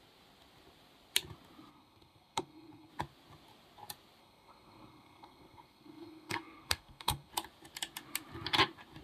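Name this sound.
lock pick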